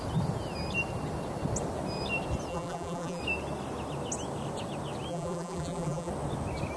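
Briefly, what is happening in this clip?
Birds calling outdoors.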